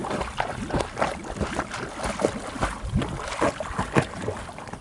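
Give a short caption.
A Lagotto Romagnolo dog swimming in a lake.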